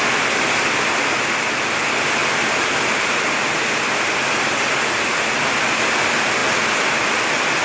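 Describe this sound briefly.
Heavy typhoon rain pouring down in a steady, even rush that does not let up.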